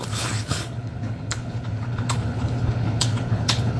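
A person chewing a mouthful of soft cheesy vegetables close to the microphone, with irregular wet smacking clicks from the mouth.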